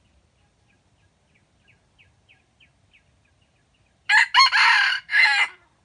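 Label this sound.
rooster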